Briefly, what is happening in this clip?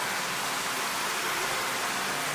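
Steady rushing of flowing water in a stone bathhouse pool.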